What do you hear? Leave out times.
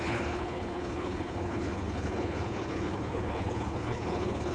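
Interior running sound of a Fukuoka City Subway 1000N series train with Hitachi 3-level IGBT-VVVF control: steady traction motor and inverter tones over wheel and track rumble as it runs toward a station stop.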